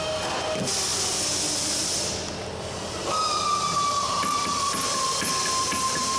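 Steady workshop hiss with a high whine that comes in about three seconds in and slowly drops in pitch. A few light taps from a soft-faced mallet on an aluminium former flange come through underneath.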